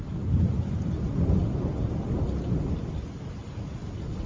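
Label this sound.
thunder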